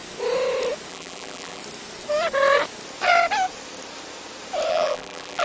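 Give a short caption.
Two domestic cats meowing at each other: about fourteen short meows, each bending in pitch, coming singly or in quick pairs with pauses between.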